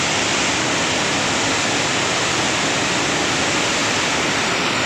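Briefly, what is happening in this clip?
Floodwater pouring from a dam's open spillway gates and churning in the river below: a steady, unbroken rush of water.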